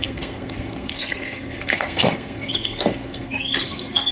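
Capuchin monkey giving short, high-pitched squeaks, a few of them a little over a second in and another run near the end, with a few soft clicks in between.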